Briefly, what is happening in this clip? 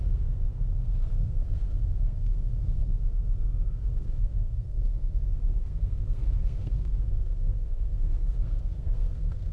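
Volvo XC40 T5, a 2.0-litre turbocharged petrol four-cylinder with all-wheel drive, being driven: a steady low rumble of engine and road noise.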